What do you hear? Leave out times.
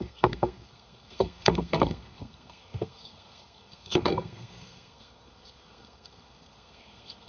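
Knife chopping broccoli on a cutting board.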